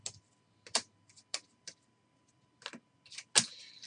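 A stack of football trading cards being thumbed through by hand, one card at a time. Each card snaps off the pile with a sharp click, about seven or eight in all at uneven intervals, the loudest near the end.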